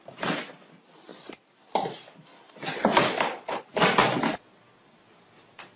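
A dog and a cat tussling on an upholstered chair: several short bursts of scuffling and bumping, cutting off suddenly about four and a half seconds in.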